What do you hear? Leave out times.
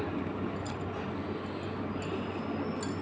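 Thin bangles on the wrist clinking lightly several times over the soft rustle of a hand-knitted wool sweater being handled.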